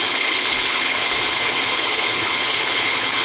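Electric hand blender (Faberlic Home) running steadily with its wire whisk attachment, beating eggs in a plastic beaker: an even motor whine with the whisk churning the liquid as it starts to foam.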